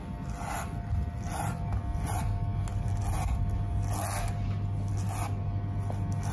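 Electric hair clipper running with a steady hum, cutting hair over a comb with a short rasp on each pass, about once a second.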